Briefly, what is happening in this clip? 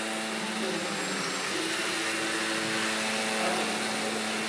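Electric motor and propeller of a scratch-built depron VFO tailsitter model hovering, a steady buzzing whir whose pitch dips and rises a few times.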